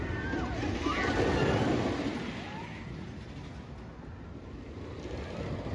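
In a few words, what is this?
roller coaster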